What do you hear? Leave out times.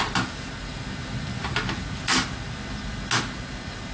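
Scattered clicks of a computer mouse and keyboard: about half a dozen separate clicks.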